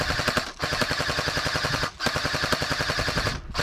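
Airsoft electric gun firing on full auto close by, a fast mechanical rattle of shots in four long bursts with short breaks between them.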